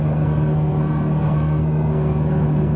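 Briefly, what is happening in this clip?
Kubota mini excavator's diesel engine running at a steady speed, over the sound of water rushing through a breached beaver dam.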